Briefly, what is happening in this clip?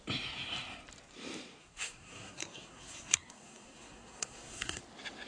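Irregular scraping, rustling and crackling as gloves and clothing brush against pine bark and small branches during a tree climb, with a few sharp snaps and clicks.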